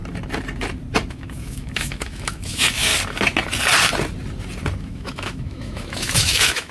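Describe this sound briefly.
Plastic blister pack on a cardboard backing card being torn open by hand: crackling plastic and small clicks, with several louder rips.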